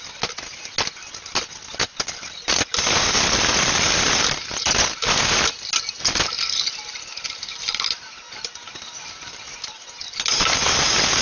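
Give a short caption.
Dishes and utensils clinking and knocking as they are scrubbed in a kitchen sink, with the tap running in bursts.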